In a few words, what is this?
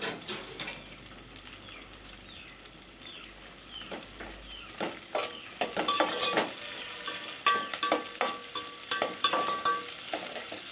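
frying onions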